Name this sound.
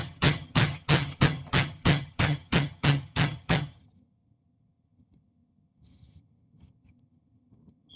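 hammer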